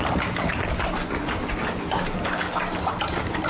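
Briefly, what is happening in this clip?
Rottweilers lapping and slurping a thick frozen fruit-and-yogurt smoothie from stainless steel bowls: rapid, irregular wet licks and tongue clicks against the bowl.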